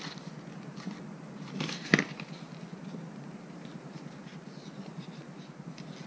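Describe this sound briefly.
Cardboard retail package being handled and pried open by hand: light paper rustling with scattered sharp clicks and taps.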